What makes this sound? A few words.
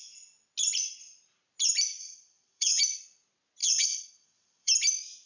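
lovebird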